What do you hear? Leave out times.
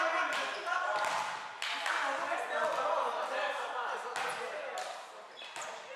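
Volleyball play: a volleyball struck by hands and forearms in serves, passes and hits, with players' voices calling out. The sounds echo in a gymnasium.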